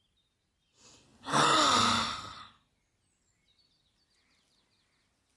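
A single breathy, voiced sigh lasting just over a second, its pitch rising and falling, about one and a half seconds in.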